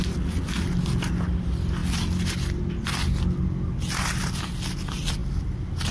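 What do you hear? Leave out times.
Gravel crunching and crackling underfoot in many small scattered clicks, over a low rumble.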